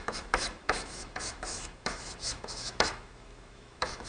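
Chalk writing on a blackboard: a quick irregular run of taps and scratchy strokes as characters are written, with the sharpest tap about three seconds in.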